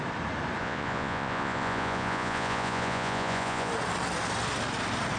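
Steady road traffic noise from passing cars, growing a little louder about halfway through.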